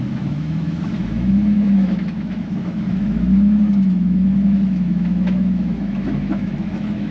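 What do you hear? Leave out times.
A 4x4's engine running at low revs, heard from inside the cab as it crawls over rock, its note rising and falling slowly as the throttle is worked.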